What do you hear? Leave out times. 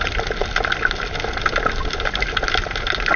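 Underwater sea ambience picked up through a GoPro's waterproof housing: a steady crackle of many small, irregular clicks over a low rumble of moving water.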